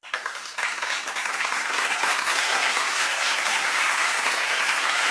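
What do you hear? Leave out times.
A large audience clapping.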